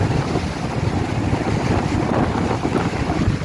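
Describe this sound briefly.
Gale-force wind buffeting the microphone in irregular gusts, over the rush of choppy sea.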